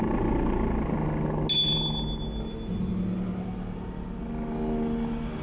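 Chamber ensemble holding quiet, sustained low notes that shift pitch a couple of times, and a small metal bell struck once about one and a half seconds in, ringing high and fading over about a second.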